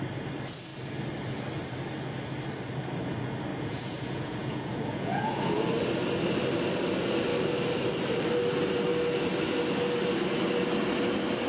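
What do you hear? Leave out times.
Virgin Trains Pendolino electric train pulling away from the platform. After two short hisses.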